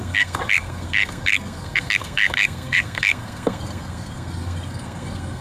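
Frogs calling: short, sharp croaks repeated two or three times a second, which stop about three seconds in. A low steady hum runs beneath them.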